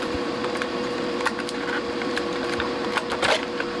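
The radio's plastic chassis being pushed and wedged into its cabinet, giving a tight fit: scattered creaks, scrapes and clicks, with a short scraping cluster about three and a half seconds in. A steady background hum runs underneath.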